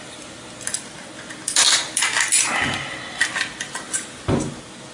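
Small parts of a robot-car kit being handled: clicks and clatter of a metal bolt and plastic chassis and caster pieces in the hands, a cluster of sharp clicks a little under two seconds in, then a few soft knocks and taps.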